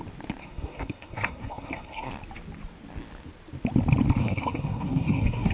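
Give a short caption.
Scuba diver breathing through a regulator underwater: about three breaths, each a long rush of exhaled bubbles with a brief high hiss.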